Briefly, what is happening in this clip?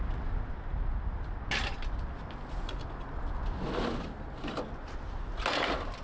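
Packs of plastic 2-liter soda bottles knocking and thudding as they are pulled from a delivery truck's bay and stacked onto a hand truck, a dozen or so irregular clunks. A steady low rumble runs underneath.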